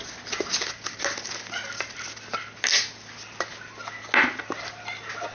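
Scattered knocks and clicks of a metal Osmo TopOil tin being handled, lifted and set back down on a wooden workbench, with the loudest, a quick double knock, near the end.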